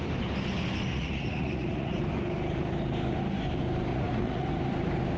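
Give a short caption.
Go-kart racing at speed, its motor note rising and falling as it slows for corners and accelerates out of them.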